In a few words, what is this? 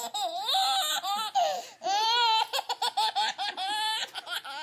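baby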